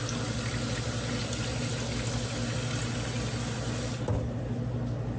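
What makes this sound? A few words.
kitchen faucet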